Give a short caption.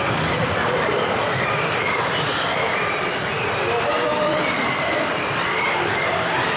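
Several electric RC off-road cars racing, their motors whining in overlapping tones that rise and fall in pitch as they accelerate and brake, over a steady hiss.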